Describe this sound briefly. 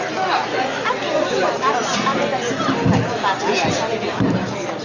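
Audience chatter in a hall, many voices talking at once.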